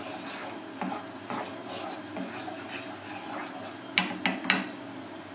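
Wooden spatula stirring and scraping a simmering sauce around a metal pan, with soft scrapes and taps, then three sharp knocks of the spatula against the pan about four seconds in.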